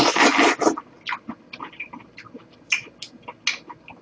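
A bite into a peach, then chewing, with many small wet mouth clicks and smacks. The bite is the loudest part, in the first second.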